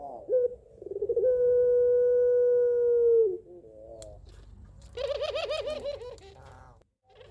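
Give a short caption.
Female Barbary dove (puter) of the long-calling pelung type cooing.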